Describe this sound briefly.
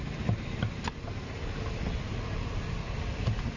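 Steady low rumble of passing road traffic, with sharp chops of a large knife cutting into the rind of a raw jackfruit at irregular intervals.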